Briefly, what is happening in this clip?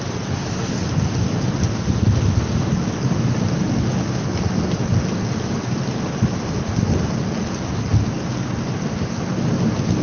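Heavy thunderstorm downpour: rain pouring steadily onto pavement, with thunder rumbling low underneath.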